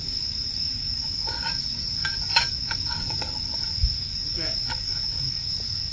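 Crickets trilling steadily in one unbroken high note. A few light clicks come in the middle, and a dull knock about four seconds in, from hands working at the table.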